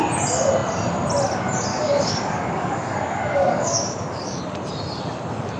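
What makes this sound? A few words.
howler monkey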